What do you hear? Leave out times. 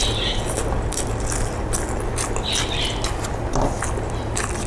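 Close-up chewing and lip-smacking of a mouthful of rice with chicken liver and gizzard curry, eaten by hand: a run of soft wet clicks and smacks.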